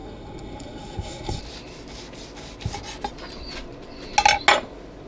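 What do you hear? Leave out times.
Chef's knife sawing through a seared steak on a wooden cutting board, with soft scrapes and light taps.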